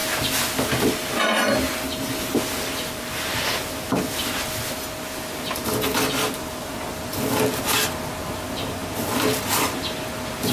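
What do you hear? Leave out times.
Chef's knife slicing wiener sausages.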